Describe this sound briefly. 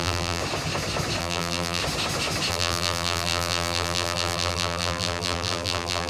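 Steam traction engine running.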